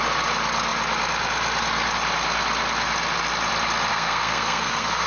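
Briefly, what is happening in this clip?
A Case 3594 tractor's 8.3-litre six-cylinder turbo diesel runs steadily as the tractor drives past and away.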